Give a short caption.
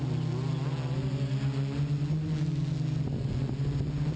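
Multirotor drone's Tiger MT4006 brushless motors and propellers, heard close up from the camera on board, hum steadily in several tones. The pitch dips and rises again a few times as the flight controller changes motor speed.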